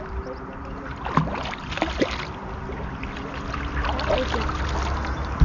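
Water splashing as a hooked sturgeon is played in close to the bank.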